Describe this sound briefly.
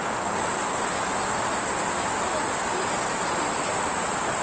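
Steady high-pitched chorus of insects such as crickets, one unbroken shrill drone, over a steady rushing background noise.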